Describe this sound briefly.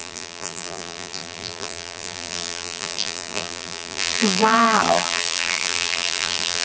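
Breadcrumb-coated prawns deep-frying in hot oil in a wok.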